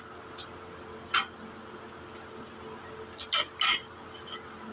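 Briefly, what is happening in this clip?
Metal tubes of a telescopic clothes rack clinking and knocking as it is put together: scattered sharp clicks and clinks.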